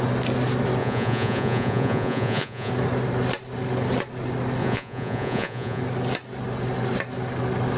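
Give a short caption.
A knife chopping fruit on a cutting board over a steady low hum.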